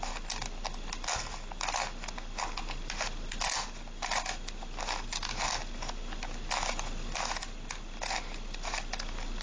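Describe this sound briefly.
Plastic face-turning octahedron puzzle being turned by hand: quick clicks and rattles of its layers snapping round, in short irregular runs with brief pauses between.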